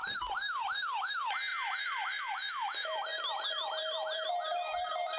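NOAA weather alert radios, a Midland among them, sounding their alarms together for a Required Weekly Test. A fast, repeating rising whoop about three times a second is joined by a steady alert tone about one and a half seconds in and by pulsing beeps from about two and a half seconds in.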